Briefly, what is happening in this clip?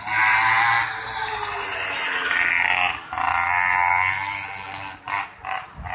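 Mini moto (pocket bike) engine revving high as the bike laps the track, its pitch rising and falling with the throttle.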